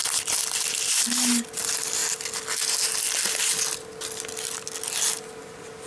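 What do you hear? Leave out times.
Tissue paper crinkling and rustling as it is unwrapped by hand.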